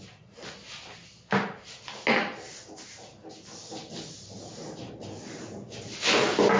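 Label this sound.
paper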